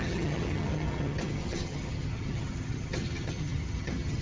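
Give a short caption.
A KAI diesel locomotive passes close by.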